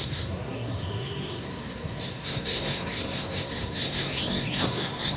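Lovebird chattering in fast runs of high, harsh chirps at about five a second: a short burst at the start, then a longer unbroken run from about one and a half seconds in.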